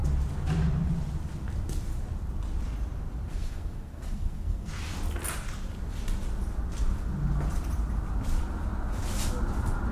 Avenida da Liberdade Fundão, Portugal - Cinema Gardunha
Sounds from an abandoned movie theater